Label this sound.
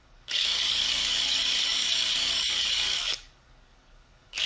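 power tool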